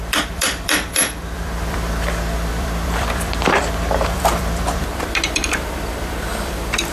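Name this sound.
hammer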